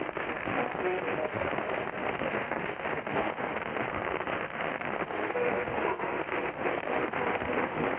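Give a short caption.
Heavy crackle and hiss of an old 1950 sermon recording, with faint indistinct voices buried under the noise.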